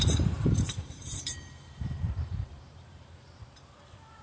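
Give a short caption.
Thin stainless steel camping-stove parts being handled.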